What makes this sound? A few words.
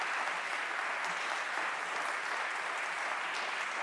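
applause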